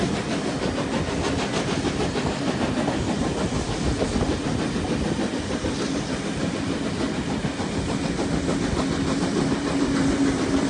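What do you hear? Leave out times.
Two steam trains running side by side on parallel tracks, heard from aboard one of them: wheels clattering over the rails amid steam locomotive exhaust.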